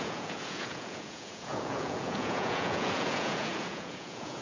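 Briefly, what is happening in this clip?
Ocean surf.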